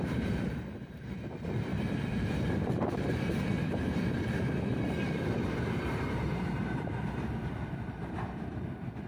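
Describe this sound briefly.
Freight train's open gondola wagons rolling past close by: a steady rumble and clatter of steel wheels on the rails.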